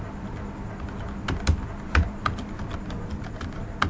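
Computer keyboard being typed on: a run of irregular key clicks, bunched mostly in the middle and later part.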